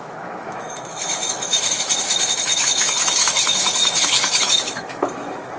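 ABU Ambassadeur 2500C baitcasting reel with a Brimo spool spinning freely on its bearings: a high metallic whir with fine rapid ticking that starts about a second in and stops near the five-second mark. A single sharp click follows just after.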